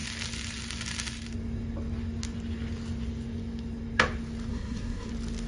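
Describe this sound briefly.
Chapati frying in a pan.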